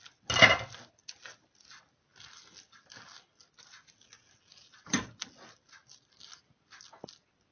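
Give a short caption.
A spoon stirring thick buttered grain porridge in an aluminium pot: soft, irregular scraping and squelching, with a few sharper knocks of the spoon against the pot.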